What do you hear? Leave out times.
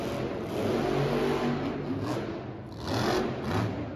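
Monster truck engine revving hard in repeated surges, its pitch rising and falling.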